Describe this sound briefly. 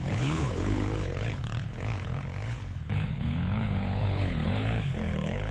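Enduro dirt bike engine revving up and down while riding off-road.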